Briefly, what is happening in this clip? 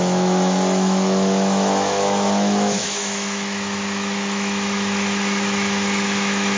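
Turbocharged 2015 Polaris Slingshot 2.4-litre four-cylinder engine on a chassis dyno: a steady run.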